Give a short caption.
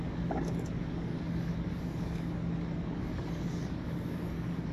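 Steady low mechanical hum of background machinery in the workshop.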